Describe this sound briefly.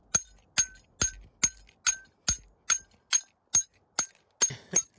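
Steel hammer striking a steel wedge (a bolt-removal tuning fork) driven under a hanger to work a split-shaft bolt out of granite.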